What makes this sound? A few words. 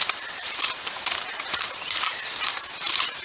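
garden cultivator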